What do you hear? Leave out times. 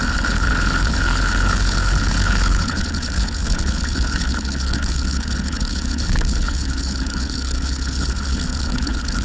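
Go-kart engine running flat out on a circuit, recorded very loud from onboard, its note rising and falling with speed through the corners over a heavy low rumble.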